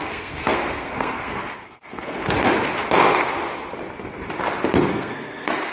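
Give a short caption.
Diwali aerial fireworks (sky shots) going off, a string of sharp bangs and crackling bursts one after another.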